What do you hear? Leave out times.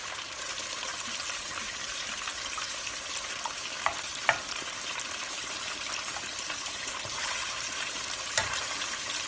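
A pan of hot buffalo sauce (hot sauce with butter melting in it) hissing softly on the stove, with a few light knocks.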